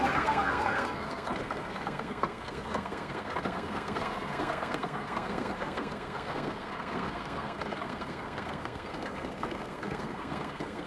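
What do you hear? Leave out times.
Steady rain falling on a city street, mixed with the low run of passing traffic.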